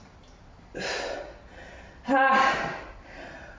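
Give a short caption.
A woman breathing out hard with each repetition of dumbbell squats to overhead press.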